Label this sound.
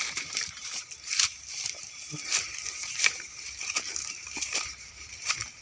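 footsteps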